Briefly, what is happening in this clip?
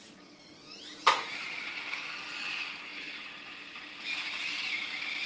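Small wheeled robot's electric drive motors whining as it drives along.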